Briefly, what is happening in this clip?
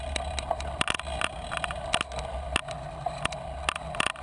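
Bicycle ridden over a bumpy grass and dirt trail, heard from a camera mounted on the bike: a steady low rumble and a steady hum, broken by frequent short rattles and knocks as the bike goes over bumps.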